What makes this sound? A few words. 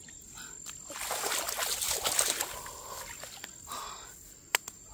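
grass rustling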